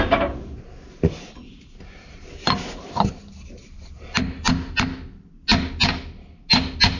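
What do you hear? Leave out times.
Hammer striking a large steel socket used as a seal driver, knocking a new PTO seal into the transmission housing.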